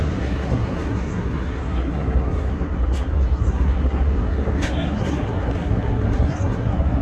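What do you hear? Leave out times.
City street ambience.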